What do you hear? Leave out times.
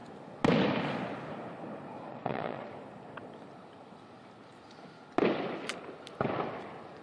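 Aerial fireworks shells bursting.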